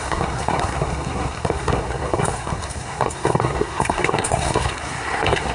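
Hoofbeats of a Quarter Horse/Paint gelding moving on soft arena dirt: muffled, irregular thuds, with a few sharper clicks near the end.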